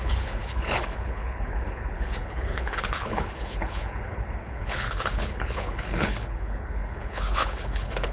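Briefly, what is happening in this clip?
Pages of a comic-book graphic novel being turned one after another.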